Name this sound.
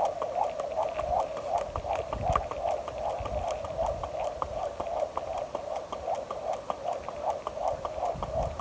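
jump rope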